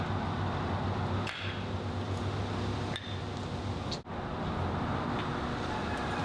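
Two sharp metallic clicks, about a second and a half apart, from brass air-line fittings and a wrench being handled, over a steady rushing background noise that cuts out briefly twice.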